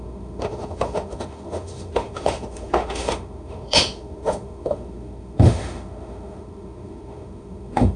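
Light clicks and taps of handling on a tabletop, then a single sharp knock, the loudest sound, about six seconds in. Near the end come two knocks as a carton of skimmed milk is set down on the table.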